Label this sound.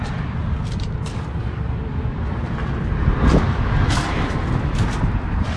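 footsteps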